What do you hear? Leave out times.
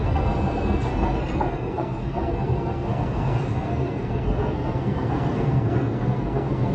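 New York City subway train running on the track: a steady loud rumble and clatter of wheels on rail.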